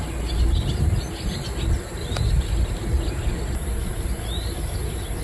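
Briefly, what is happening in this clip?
Outdoor ambience under an approaching summer thunderstorm: a low, uneven rumble that swells and fades, with birds chirping now and then throughout.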